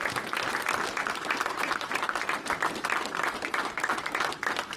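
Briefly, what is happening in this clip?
Audience applauding.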